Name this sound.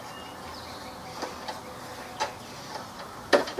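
lawn mower handle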